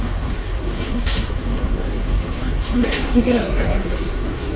cologne, herzogstrasse, sex shop
kunden im sex shop, nachmittags, gedämpfte aber amüsierte unterhaltungen, im hintergrund o-töne aus einem film (non sex)
soundmap nrw:
social ambiences/ listen to the people - in & outdoor nearfield recordings
3 August 2008